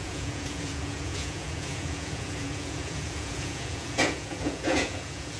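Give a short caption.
Steady whooshing hum of a kitchen range hood fan.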